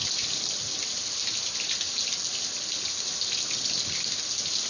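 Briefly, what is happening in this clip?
Garden hose spray hissing and pattering on the steel lid and panel of a gas grill, with many small drip and splash ticks.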